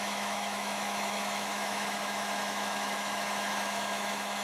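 Hot air gun running steadily: a constant rush of blown air with a steady low hum, heating heat-shrink tubing over soldered wires.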